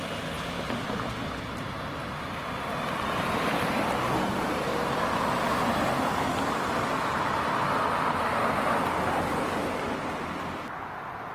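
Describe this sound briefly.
Cars pulling away from a raised level-crossing barrier and driving over the railway tracks one after another, with engine and tyre noise.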